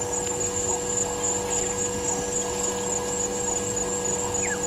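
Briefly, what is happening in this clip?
A steady hum with a high, fast-pulsing insect trill over it, and a few faint short chirps scattered through.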